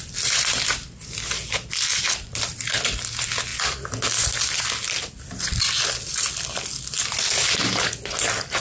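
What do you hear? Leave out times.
Hands squeezing, folding and kneading a large mass of slime mixed with foam balls and plastic beads.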